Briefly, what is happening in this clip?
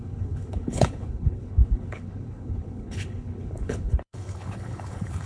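Kittens playing with toys on a blanket: scattered light clicks, taps and rustles over a low steady hum.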